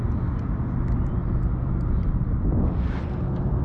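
Steady low rumble of wind buffeting an action camera's microphone, with a faint low hum underneath. Light clicks and a brief rustle come from handling the sabiki rig and the fish.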